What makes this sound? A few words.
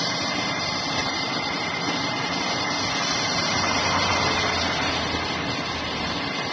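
vehicle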